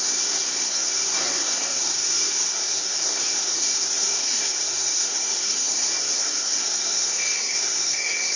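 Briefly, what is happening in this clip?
Automatic carton packing line running: a steady high hiss over a constant machine drone.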